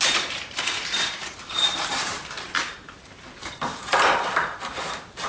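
A small plastic hardware bag rustling as it is opened and handled, with light metallic clinks of the bolts and nuts inside. A louder rustle comes about three and a half seconds in.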